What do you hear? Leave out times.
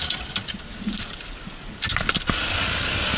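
Motorcycle engine running, heard from an onboard camera.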